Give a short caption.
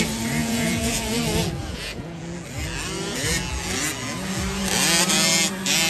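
Several 50cc motocross bikes racing, their small engines revving up and down in quick repeated sweeps, with more than one engine sounding at once.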